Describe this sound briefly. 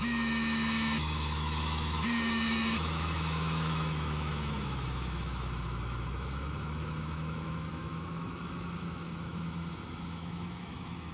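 Farm tractor's diesel engine running under load while pulling a rotavator through a flooded paddy field.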